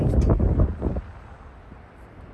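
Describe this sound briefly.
Wind gusting across a phone microphone: loud, low, blustery noise that comes and goes in several gusts.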